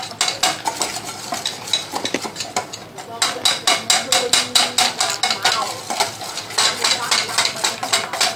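Pancake batter being beaten by hand in a stainless steel bowl: a metal utensil clinks rapidly and steadily against the bowl's sides, about five strokes a second, easing briefly about two and a half seconds in.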